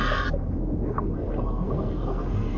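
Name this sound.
crashing water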